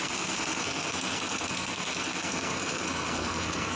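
Engine running steadily with a fast, even clatter, from the machines pumping the floodwater out.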